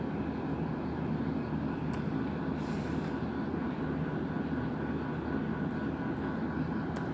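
Steady low room hum, with a few faint clicks of laptop keys as a command is typed.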